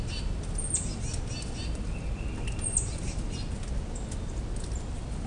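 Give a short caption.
Small songbirds calling outdoors.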